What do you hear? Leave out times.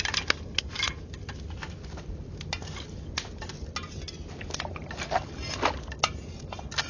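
Water being stirred quickly in a steaming metal wok: a utensil clinking and scraping against the pan with liquid sloshing, in irregular strokes and clicks over a low steady hum.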